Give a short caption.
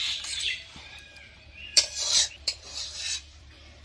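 A spatula scraping and clinking against a stainless steel bowl and wok as cooked chicken curry is scooped out. A few sharp clinks.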